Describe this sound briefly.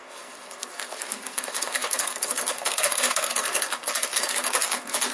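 Whisk beating partly thickened custard cream in a glass bowl: a fast run of clicks and scrapes from the wires on the glass.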